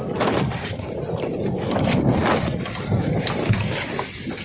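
Wind and water around a small wooden fishing boat at sea, an even rushing with a few scattered light knocks.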